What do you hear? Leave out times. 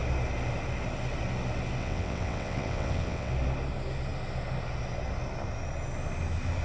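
Twin-engine turboprop airliner's engines running with a steady high whine over a low propeller drone as it starts its takeoff roll.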